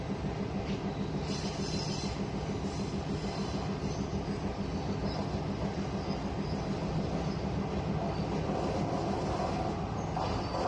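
A passenger train running at speed, heard from an open carriage doorway: a steady rumble of wheels on the track with a low hum under it. About 10.5 seconds in, the sound grows louder as an oncoming train nears on the adjacent track.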